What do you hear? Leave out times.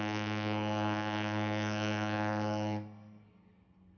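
The P&O Britannia cruise ship's horn sounding two long, deep, steady blasts.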